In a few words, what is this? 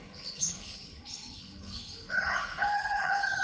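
rooster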